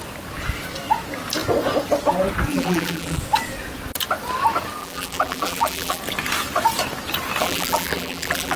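Chickens clucking: a run of low clucks about one and a half to three and a half seconds in, short high peeps about once a second, and scattered light clicks.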